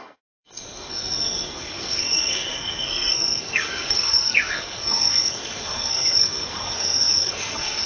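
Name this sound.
kingfisher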